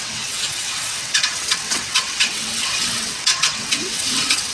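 A hand berry picker (berry combine scoop) raking through lingonberry bushes: a run of short, sharp rasping strokes in quick clusters, with leaves rustling.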